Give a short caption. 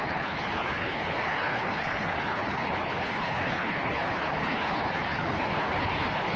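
Steady outdoor ambient noise: an even, unchanging hiss with no separate events standing out.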